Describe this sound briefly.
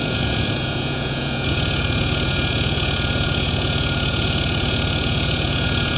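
Fuji Electric FK319A-240R 240 MB hard drive from 1993 running a seek test: the head actuator seeks back and forth without pause over a steady spindle whine.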